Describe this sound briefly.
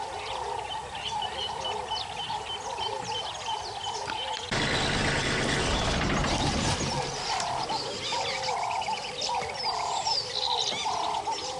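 Birds calling in open savanna.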